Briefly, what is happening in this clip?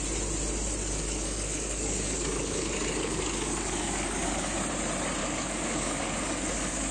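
Tractor-driven threshing machine running steadily under the tractor's engine: a constant loud mechanical drone with a steady high hiss, as the machine threshes crop and pours out grain.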